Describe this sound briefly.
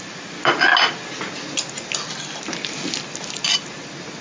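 A metal spatula lifting a slice of baked rice gratin out of the pan and setting it on a plate.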